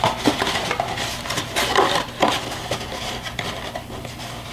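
Cardstock being folded and its side flaps tucked in by hand: soft paper rustling with scattered sharp clicks, the loudest a little after one and a half seconds in.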